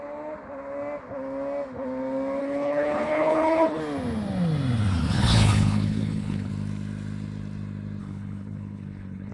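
Suzuki motorcycle engine revving up through three or four quick gear changes as it comes closer, then the throttle shuts and the pitch falls sharply as the bike passes with a brief rush of wind noise, braking into a stoppie. The engine then runs at steady low revs as it moves away.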